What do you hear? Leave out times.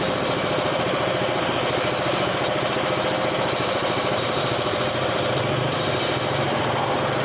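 Air compressor running steadily, supplying a paint spray gun, with the hiss of compressed air and paint spraying from the gun.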